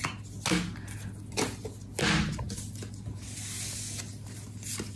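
Pokémon trading cards being handled and sorted by hand: a few sharp clicks and snaps, the loudest about two seconds in, then a soft sliding rustle.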